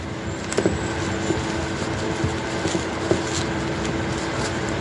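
Light rustling and a few small clicks as a buckled heeled sandal is handled and unwrapped from its white wrapping, over a steady hum with one held tone.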